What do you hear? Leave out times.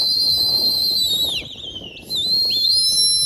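Pigeon fliers' shrill whistles: several long, loud whistles, some wavering and several ending in a downward slide.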